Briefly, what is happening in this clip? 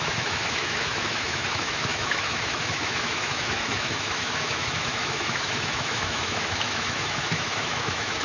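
Small forest stream running and splashing over rocks in little cascades.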